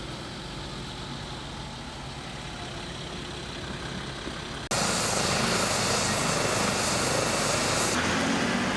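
Moderate steady outdoor noise with a faint vehicle engine running, then, about halfway in, a sudden jump to a loud medical helicopter running on the ground, its turbine and rotor noise carrying a thin high whine. Near the end this gives way to a vehicle engine rising in pitch as it pulls away.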